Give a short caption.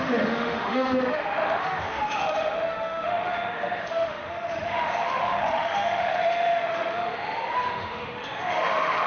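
Basketball being dribbled and bouncing on a hardwood gym court amid crowd voices and shouts in the gym.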